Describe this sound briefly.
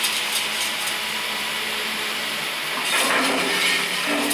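Liebherr R944 demolition excavator's diesel engine running steadily as its bucket tears into a concrete building.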